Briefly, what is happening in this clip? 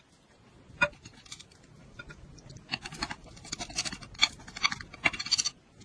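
Wooden chopsticks scraping and knocking against a ceramic bowl as a heap of chopped fresh red chillies is pushed out onto a platter of noodles.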